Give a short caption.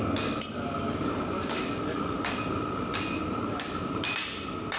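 Hand hammer striking a hot steel bar on an anvil.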